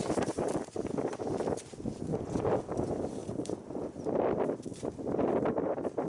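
A horse's hooves thudding and scuffing in arena sand as it walks around and lines up beside a mounting block.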